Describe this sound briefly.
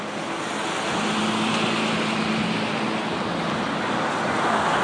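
Road traffic.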